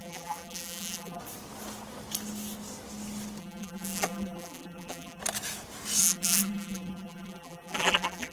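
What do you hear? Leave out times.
A carbon fishing pole being handled on its rest.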